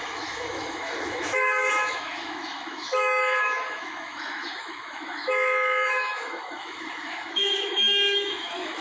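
Vehicle horns honking about five times, short steady toots a second or two apart, the last two at a different pitch, over a steady background hum.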